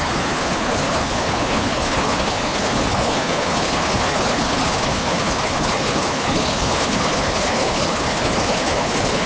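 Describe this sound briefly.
Whitewater of a boulder-strewn mountain stream rushing over rocks and small cascades, a steady, even rush of water that never lets up.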